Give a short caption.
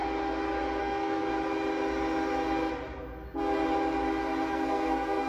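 Diesel locomotive air horn sounding a chord of several notes in five blasts for a grade crossing, over the low rumble of the approaching train.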